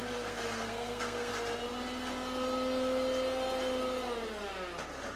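Electric mixer grinder (mixie) running with a steady whine while it grinds steamed gooseberries, ginger and peeled tomato to a smooth paste. It is switched off about four seconds in, and its pitch falls as the motor winds down.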